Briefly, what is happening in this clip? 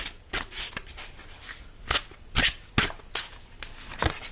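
Tarot cards being shuffled and handled: a run of quick, irregular card snaps and flicks as a card is drawn from the deck and laid down on the table spread.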